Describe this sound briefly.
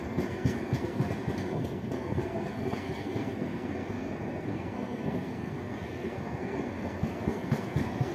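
Railway coaches running past close by: a steady loud rumble of wheels on rail.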